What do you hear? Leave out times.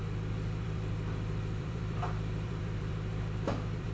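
BMW E92 M3's S65 V8 idling steadily through its stock exhaust while warming up after a cold start, the idle wavering slightly now and then.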